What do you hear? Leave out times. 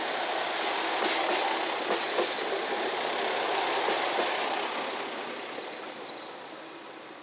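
JR Shikoku 2000 series diesel multiple unit running past on arrival: the steady rumble of its engines and wheels, with wheels clicking over rail joints in quick pairs.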